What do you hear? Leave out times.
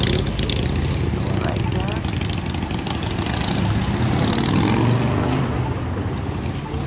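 City street traffic.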